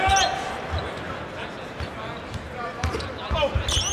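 A basketball dribbled on a hardwood court, heard as several short low thumps over the murmur of an arena crowd.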